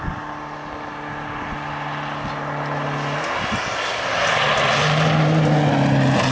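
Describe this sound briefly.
Subaru Impreza rally car on a gravel stage under hard throttle.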